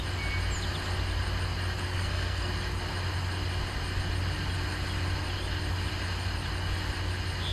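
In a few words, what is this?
boat engine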